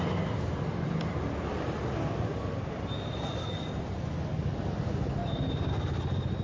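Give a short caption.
Street traffic noise: a steady rumble of passing motorcycles and cars.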